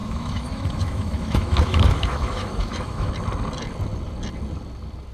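Garden-scale model locomotive running along its track, with a continuous mechanical rattle from the running gear and scattered sharp clicks over the rails under a low rumble. It is loudest about one and a half seconds in.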